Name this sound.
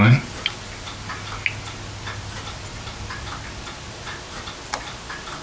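chisel blade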